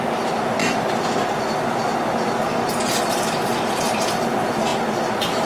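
Turtle broth poured in a thin stream from a stainless steel bowl into a pot of gumbo, a steady trickling splash, with a single sharp click a little under a second in.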